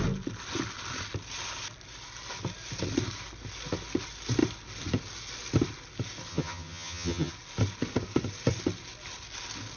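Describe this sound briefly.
A metal spoon clicking and scraping against an embossed stainless steel mixing bowl while stirring red kimchi seasoning paste.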